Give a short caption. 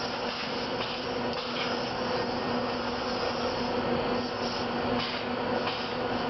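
Motoman SDA10 dual-arm robot running, a steady mechanical hum with a constant low tone, broken by a few short rasping noises as its arms move and work.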